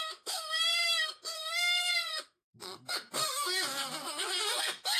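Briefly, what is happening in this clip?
Legend Major Red open-reed predator hand call blown in a prey distress sequence.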